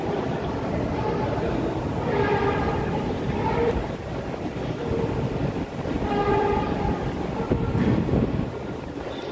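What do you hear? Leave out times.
Metro train sound carrying through an underground station: a steady rumble with short pitched tones now and then.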